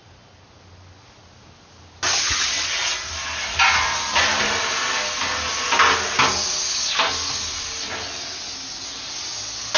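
Stainless-steel brewing pots and lids clanking as they are handled, over a hiss that starts suddenly about one and a half seconds in and slowly fades. A quick run of sharper metal clanks comes near the end.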